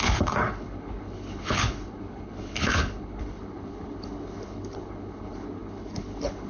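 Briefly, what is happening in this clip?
Kitchen knife chopping green peppers and bitter melon on a wooden cutting board.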